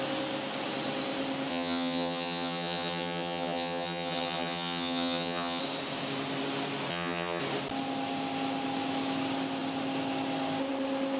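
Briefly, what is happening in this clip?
Stone continuous calibrating machine running, its high-speed diamond milling discs grinding the face of stone slabs fed on the conveyor.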